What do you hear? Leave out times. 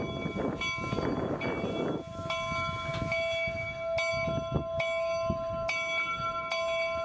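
Replica Union Pacific No. 119 steam locomotive's bell rung over and over in a steady rhythm.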